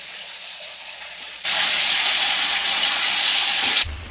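Water running steadily from a washroom tap or cistern. It starts abruptly, becomes much louder about one and a half seconds in, and stops suddenly near the end.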